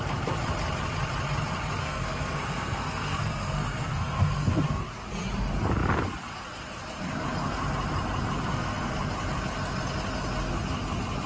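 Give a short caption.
Ford 6.0L Power Stroke V8 diesel idling steadily.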